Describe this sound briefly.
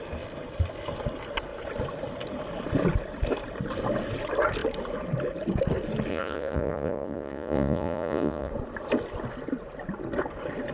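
Muffled underwater water noise heard through a GoPro camera's waterproof housing while swimming: irregular rushing and gurgling, with a few sharp knocks.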